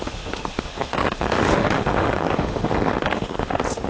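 Vehicle moving over a rough stony track heard through an open window: a dense crackle of loose stones under the tyres, mixed with wind buffeting the microphone, which swells to its loudest about one and a half seconds in.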